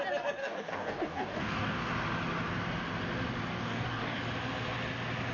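Steady rushing of a fast glacial river in whitewater, starting about one and a half seconds in.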